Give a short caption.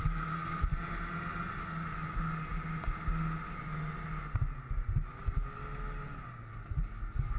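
Snowmobile engine running steadily at speed, its pitch rising and falling a little with the throttle, with frequent short knocks.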